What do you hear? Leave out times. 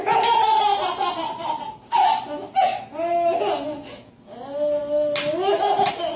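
Baby laughing and squealing in repeated high-pitched bursts.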